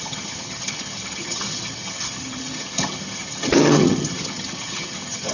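A single sharp smack about four seconds in: a foam sword strike landing in sparring, over a low background of small clicks and shuffling.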